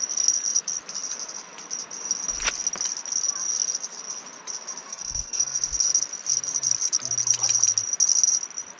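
Insects chirring in a steady high-pitched drone, with a few soft low thumps partway through.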